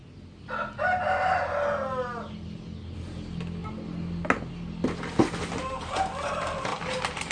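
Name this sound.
rooster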